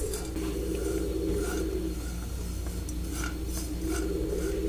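Sliced almonds toasting in a dry pan on the stove, with light scattered scraping and rustling as they are moved about, over a steady low hum.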